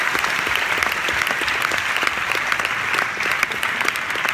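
Audience applauding steadily, a dense patter of many hands with a few sharper single claps close by.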